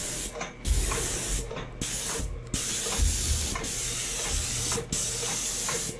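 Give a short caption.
Airless paint spray gun hissing as it atomises cabinet enamel, in a run of trigger-pulled passes broken by short pauses. A few low thumps come in among the passes.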